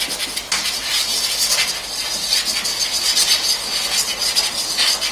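Chalk writing on a blackboard: a run of short scratching strokes, with one sharper tap of the chalk under a second in.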